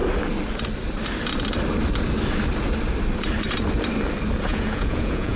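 Mountain bike riding a dirt trail: steady rumble of wind on the microphone and tyres on the ground, with short bursts of rattling clicks from the bike as it goes over bumps, a few times.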